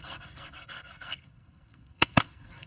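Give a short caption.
Lamb steaks sizzling on a wire grill over the embers of a wood fire.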